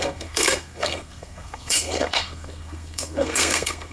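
Hard plastic toys knocking and clicking as they are handled on a wooden floor: a few scattered taps and rattles, with one sharp click about two seconds in.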